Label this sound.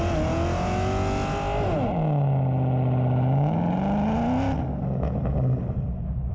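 car engine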